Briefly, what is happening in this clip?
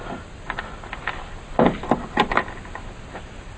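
Light clicks and taps of a #2 Phillips screwdriver working the screws out of a Jeep Wrangler JK half door's plastic interior panel, with fingers handling the screws and plastic.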